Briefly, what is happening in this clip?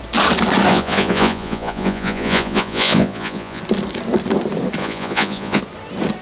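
A plastic folder and a spiral notepad are being pushed into a Givenchy Antigona leather handbag.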